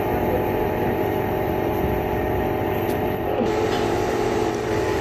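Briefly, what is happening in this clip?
Steady hum of a small electric motor, holding several constant tones.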